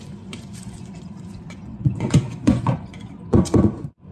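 Soaked glutinous rice being tipped from a stainless steel bowl into a metal mesh strainer over a sink: wet rice slipping and dripping, with a handful of sharp metal knocks of bowl against strainer, the loudest two near the end.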